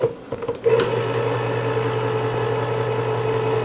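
Electric can opener: a few clicks and clunks as the can is latched under the cutter lever, then from about a second in its motor starts and runs with a steady hum, cutting the lid of a tin can.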